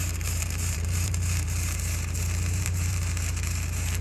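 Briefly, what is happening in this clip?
Electric arc welding on steel pipe-half brackets: the arc gives a continuous, even frying crackle. A steady low machine hum runs underneath.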